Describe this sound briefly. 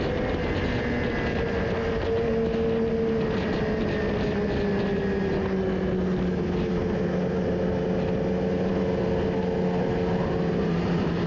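Sport motorcycle engines on the move.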